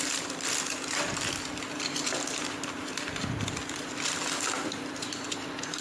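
Clear plastic zip bag crinkling and rustling faintly as drone spare propellers are worked out of it by hand, with a few sharp crackles, over a steady low hum.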